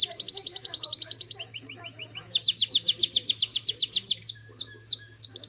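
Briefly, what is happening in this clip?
White Timbrado canary singing.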